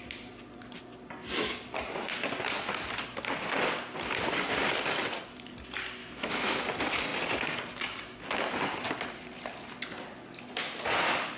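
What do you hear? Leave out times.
A paper bag of tortilla chips rustling and crinkling in bursts as a hand digs through it for chips, with sharp crackles.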